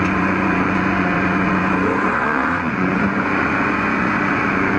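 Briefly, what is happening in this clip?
Speedway stockcar engine heard from inside the car, revving hard, its pitch rising and falling repeatedly as the driver lifts off and accelerates around the dirt oval.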